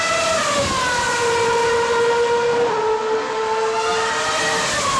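A 2013 Formula 1 car's 2.4-litre V8 at high revs, passing at speed on a straight. Its note falls as it goes by, steps down briefly about three seconds in, and drops again near the end, otherwise holding a high steady pitch.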